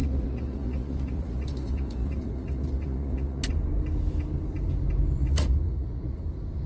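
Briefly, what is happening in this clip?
A car driving, heard from inside the cabin: a steady low rumble of engine and road noise.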